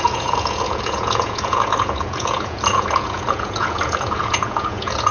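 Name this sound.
water pouring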